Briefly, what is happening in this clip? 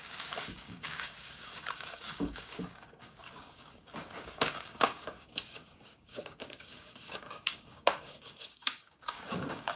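Cardboard and wrapper packaging of a Pokémon card booster box crinkling and tearing as it is opened by hand. It comes as irregular crackles and clicks.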